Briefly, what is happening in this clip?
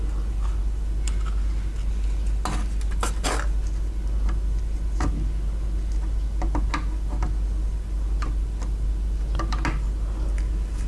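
Scattered faint clicks and crackles from a 150 W soldering iron working a solder joint around an M8 battery post on an aluminium PCB, over a steady low hum.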